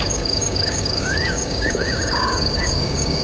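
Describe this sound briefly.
Night chorus at a waterhole.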